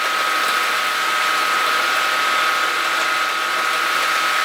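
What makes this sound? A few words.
lathe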